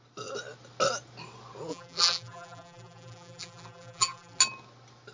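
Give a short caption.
Eating sounds.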